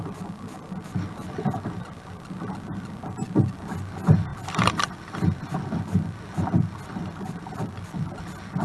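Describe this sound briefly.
Choppy sea water splashing and slapping against a Hobie Outback kayak's plastic hull as it moves.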